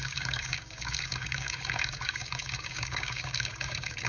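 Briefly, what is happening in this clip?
Water pouring from a hose into a wooden bowl of pork pieces in a steel sink, rinsing the meat.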